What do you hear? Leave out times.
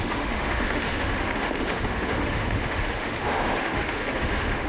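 Mondraker Crafty electric mountain bike rolling along a loose gravel track: a steady crunch of tyres on gravel, with a low, gusting rumble of wind on the microphone.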